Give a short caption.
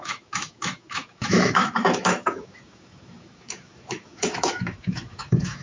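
A screwdriver turning the screw of a plastic wall socket on a wooden board.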